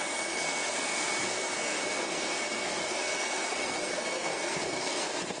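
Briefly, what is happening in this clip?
Pet grooming blower running steadily, its air stream blowing into a long-haired English Angora rabbit's coat: a loud, even rushing with a faint high whine on top.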